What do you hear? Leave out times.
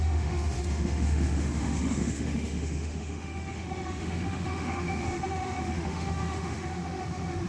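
Norfolk Southern SD60 diesel-electric locomotive passing close by.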